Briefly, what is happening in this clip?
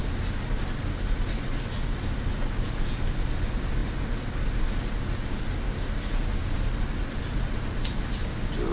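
A steady low mechanical rumble with a few faint clicks scattered through it.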